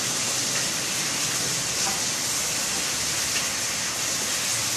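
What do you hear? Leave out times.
Steady high-pitched hiss, with a few faint ticks and taps over it.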